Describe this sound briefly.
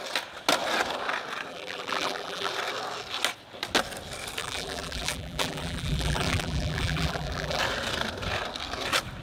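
Skateboard wheels rolling on smooth concrete with a steady gritty hiss, broken by sharp wooden clacks of the board popping and landing.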